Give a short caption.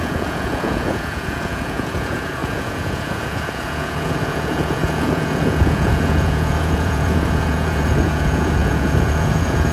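Yamaha Grizzly 450 ATV's single-cylinder four-stroke engine running while the ATV is ridden.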